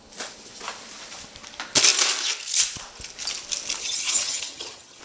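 Several bunches of keys jingling and clinking as they are scooped up off a countertop, with the loudest jangling from about two seconds in.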